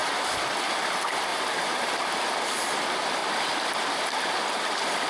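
Shallow river current running steadily over a stony bed, a constant rippling rush of water.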